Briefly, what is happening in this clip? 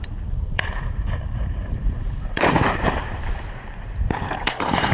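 Shotguns firing along a line of guns: a string of sharp reports, most of them distant.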